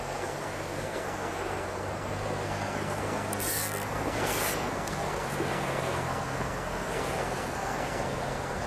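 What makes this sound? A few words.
river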